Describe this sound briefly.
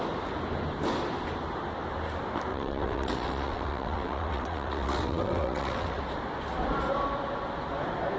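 Tennis racket strikes on the ball in a rally.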